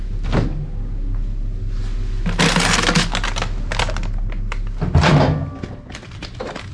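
Handling noises in a small room: clicks and rustling over a low steady hum, with a louder clattering rustle about two and a half seconds in and a thump about four and a half seconds in, after which the hum stops.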